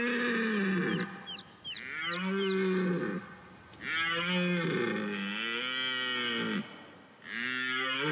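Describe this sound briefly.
Red deer stag roaring in the rut.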